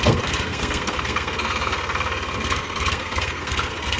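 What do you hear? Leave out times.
Eicher 557 tractor's diesel engine running steadily at idle, with a few sharp knocks standing out over it.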